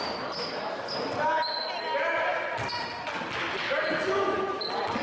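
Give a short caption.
Basketball being dribbled on a hardwood gym floor, with many sharp bounces, under the chatter and shouts of players and spectators echoing in a large gymnasium.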